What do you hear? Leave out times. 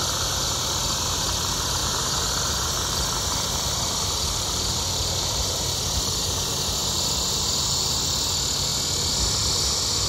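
Steady chorus of insects, an even high-pitched hum that does not break or change.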